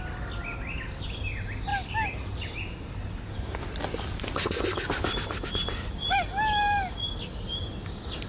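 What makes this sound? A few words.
cat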